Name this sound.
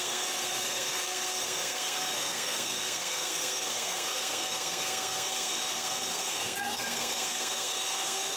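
hand mixer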